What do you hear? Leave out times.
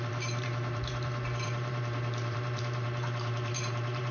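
Raw cabbage being eaten: short scattered crunches and clicks as leaves are chewed and dipped in a bowl, over a steady low hum.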